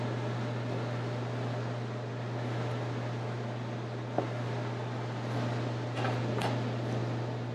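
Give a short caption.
Steady low hum with an even rush of air, like a ventilation fan running.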